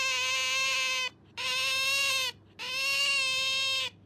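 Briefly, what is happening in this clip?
Pet otter calling in a run of about eight loud, steady-pitched whines.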